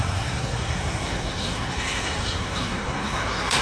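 Two quick metal clinks near the end as a ladle is set down in a steel wok of curry, over a steady low hum.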